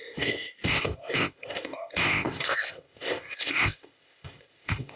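Irregular handling noise close to the microphone: a string of short rustles and soft knocks with brief gaps between them.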